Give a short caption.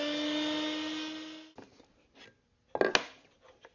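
Table-mounted router with a 1/4-inch bit running at high speed and cutting a slot in a wooden piece, its steady whine dipping slightly in pitch under the load of the cut.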